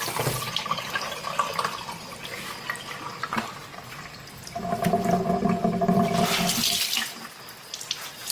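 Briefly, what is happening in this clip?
Kitchen mixer tap running hard into a sink, the water splashing onto a cloth held under the stream.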